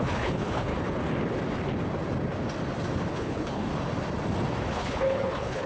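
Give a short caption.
Empty railroad tank cars rolling past steadily: the rumble and clickety-clack of steel wheels on the rails, with a few brief wheel squeals now and then.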